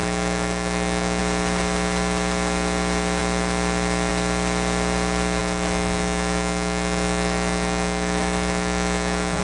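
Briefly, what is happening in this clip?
Steady electrical mains hum and buzz in the broadcast audio feed, a fault the broadcasters call buzzing noises. It holds one unchanging pitch throughout.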